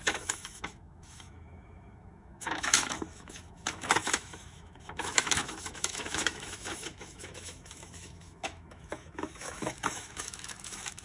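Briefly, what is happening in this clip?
Paper and cardboard packaging rustling and crinkling as it is handled during unboxing, with scattered sharp clicks and knocks.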